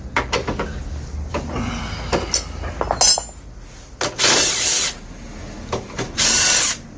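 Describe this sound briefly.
Hand tools clicking and clattering against a scooter's front disc brake caliper as it is unbolted for a pad change.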